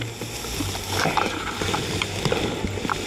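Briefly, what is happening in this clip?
Tall grass and reeds rustling and brushing against a body-worn camera and gear as an airsoft player moves low through them, with scattered soft crackles over a low rumble of handling noise on the microphone.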